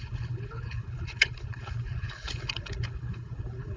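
Computer mouse clicks while chart settings are changed: a sharp click about one and a half seconds in and a quick cluster of clicks a second later, over a steady low hum.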